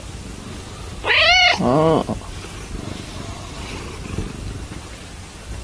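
A domestic cat gives one short two-part meow about a second in, a high note dropping into a lower, falling one, with soft purring underneath while it is being stroked.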